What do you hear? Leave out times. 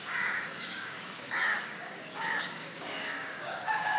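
Rooster crowing.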